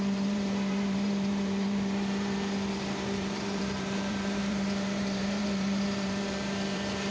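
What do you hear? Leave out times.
Hydraulic pump test bench starting up.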